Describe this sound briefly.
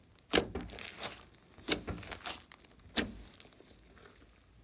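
Hands stretching, pulling apart and squeezing thick slime: sticky crackling and popping with tearing sounds as strands pull apart. The crackles come in busy clusters.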